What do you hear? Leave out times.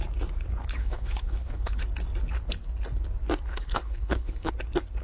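Close-miked chewing and crunching of crisp pan-fried stuffed flatbread, with a few louder bites into the crust, over a steady low hum.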